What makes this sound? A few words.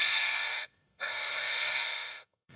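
bird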